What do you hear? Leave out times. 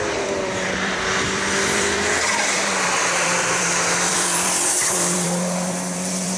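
A car's engine running hard at high revs as it passes on a wet track, its pitch stepping down several times through gear changes.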